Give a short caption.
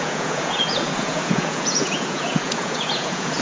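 Small birds chirping in short, repeated calls over the steady hiss of a flowing creek, with a few faint knocks.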